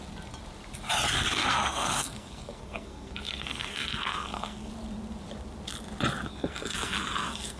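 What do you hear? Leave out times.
A spatula folding sifted flour into whipped egg foam in a glass bowl for sponge batter.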